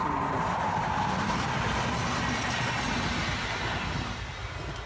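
A motor vehicle passing by, its noise swelling over the first second and fading away about four seconds in.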